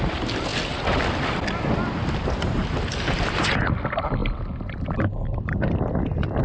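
Surf breaking around a kayak in the shore break, with heavy wind noise on the microphone. About halfway through a wave crashes over the bow and splashes the camera, and after that the sound turns muffled.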